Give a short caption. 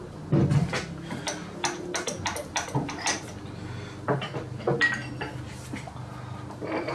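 Knocks, clicks and clatter of steel tooling being handled at a stopped metal lathe.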